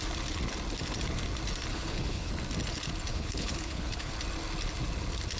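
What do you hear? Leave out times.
Gravel bike coasting down a dirt track: a steady rush of wind over the microphone with the rolling rumble of its 650b × 2.1 knobby tyres on packed dirt, and frequent short rattles and knocks from the bike over bumps and loose gravel.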